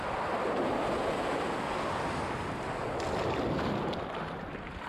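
Small surf waves washing in around the feet in the shallows, surging about a second in and again near four seconds, with light splashing in the second half and wind on the microphone.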